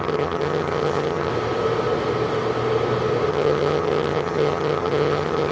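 Steady machine hum with an even hiss, like a small electric fan running, unchanged throughout.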